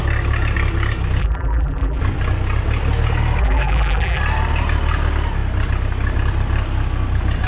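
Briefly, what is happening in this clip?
Case 580C backhoe loader's engine running under load as the front bucket shoves a tree stump over.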